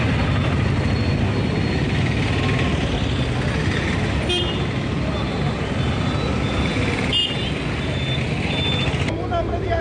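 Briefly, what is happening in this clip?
Crowd hubbub mixed with street traffic noise.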